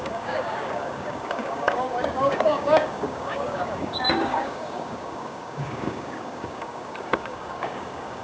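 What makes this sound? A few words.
crowd voices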